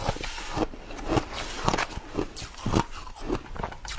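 Close-miked crunching and chewing of frozen shaved ice in the mouth, irregular crisp crunches about two to three a second.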